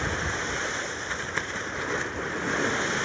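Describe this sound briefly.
Open-sea waves sloshing around a small outrigger boat.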